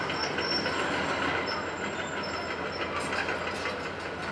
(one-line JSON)
{"title": "L'Aquila, San Bernardino-sagrato - 2017-05-29 05-S.Bernardino", "date": "2017-05-29 13:35:00", "latitude": "42.35", "longitude": "13.40", "altitude": "725", "timezone": "Europe/Rome"}